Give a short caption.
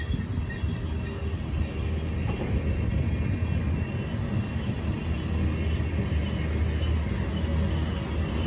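BNSF train rolling past.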